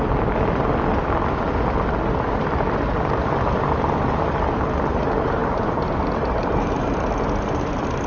Berlin: Vermessungspunkt Maybachufer / Bürknerstraße - Klangvermessung Kreuzkölln ::: 29.05.2011 ::: 00:07
Berlin, Germany, 29 May 2011